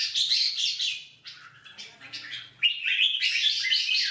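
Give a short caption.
Red-whiskered bulbuls singing: a run of short, bright chirping phrases, one after another with brief pauses between them.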